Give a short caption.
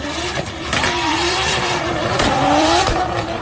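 Drift car's engine revving hard.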